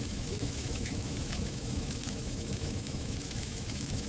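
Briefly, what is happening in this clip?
Wood fire crackling in a brick fireplace: a steady hiss with irregular sharp pops and snaps from the burning logs.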